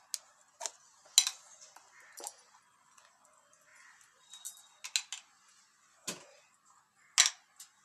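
Small jars and lids being handled and set down on a table: scattered light clicks and knocks, with a duller knock about six seconds in.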